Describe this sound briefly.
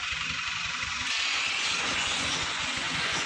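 Diesel engine of a loaded light dump truck running.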